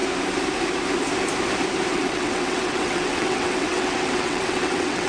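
Steady hum and fan noise of a subway train standing at the platform, its air conditioning and auxiliary equipment running while stationary. The hum's pitch shifts slightly near the end.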